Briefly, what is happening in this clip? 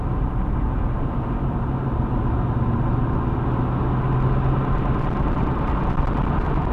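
A car driving along a highway, heard from inside the cabin: a steady engine hum and tyre rumble on the road.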